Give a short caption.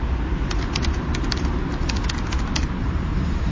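Trams running on street track: a steady rumble of wheels on rail.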